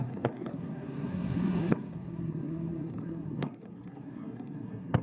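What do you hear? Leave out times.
Fireworks display shells bursting: a run of irregular booms and bangs.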